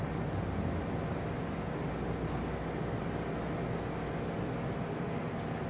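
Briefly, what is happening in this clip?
Steady interior rumble of an MTR M-Train (Island Line electric multiple unit) car at a station platform.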